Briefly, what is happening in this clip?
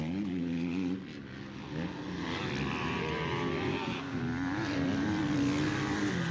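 Several motocross bikes running on a dirt track, with overlapping engine notes rising and falling as riders open and close the throttle.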